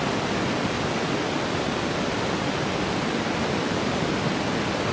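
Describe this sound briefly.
Steady, even hiss of room tone and recording noise, with no distinct sounds.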